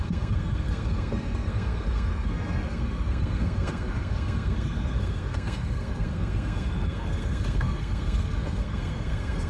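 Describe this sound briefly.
Steady cabin ventilation noise inside an Airbus A380: a low rumble with a few faint steady whining tones above it. A few short sharp knocks.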